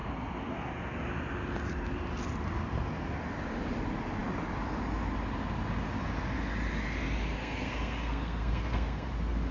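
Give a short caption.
Alstom Citadis low-floor tram pulling in alongside the platform.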